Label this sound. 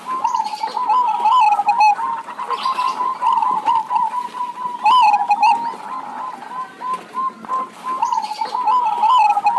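zebra dove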